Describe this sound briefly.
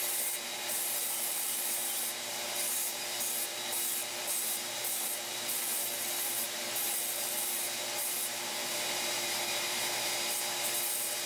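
Belt sander running steadily while a large wooden dowel, held on a pin in a jig, is turned by hand against the moving sanding belt, grinding it round. A steady motor hum sits under the hiss of the sanding.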